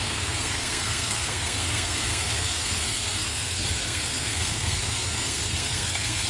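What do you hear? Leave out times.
Carrots and meat sizzling steadily in oil in a large kazan, the pilaf base (zirvak) frying, over a low rumble.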